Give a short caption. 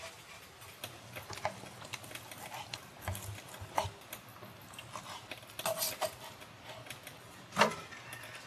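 Metal tongs clicking and clacking against a cutting board and a portable grill's grate as pieces of grilled pork are moved and turned: scattered light knocks.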